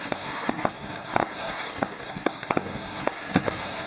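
Aerial fireworks going off: a rapid, irregular run of sharp pops and bangs, about three a second, over a steady hiss, with one louder bang near the end.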